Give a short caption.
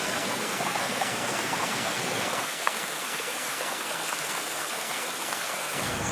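Wind rushing over the microphone, growing louder and deeper for a stretch.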